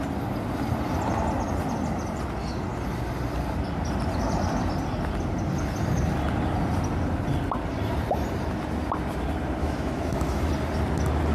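Outdoor ambience of a quiet residential street: a steady, even background hiss, with three short, sharp pops in quick succession about two-thirds of the way through.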